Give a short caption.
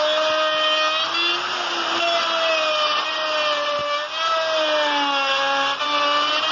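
Wonder plunge router with a dovetail bit, running at high speed while surfacing a rough wooden slab. Its motor whine sags and recovers in pitch over and over as the bit bites into the wood.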